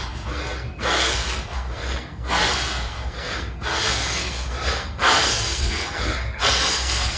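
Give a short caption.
Hard, rhythmic breathing of a man doing kipping chest-to-bar pull-ups.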